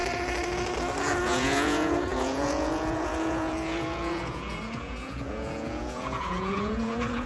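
A drift car sliding sideways under power, its engine revving hard with the pitch rising and falling as the throttle is worked, and its rear tyres squealing and smoking.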